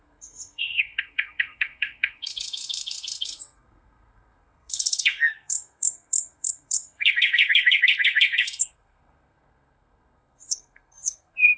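Nightingale singing: three phrases separated by short pauses, each made of quickly repeated notes, the first ending in a fast buzzy trill.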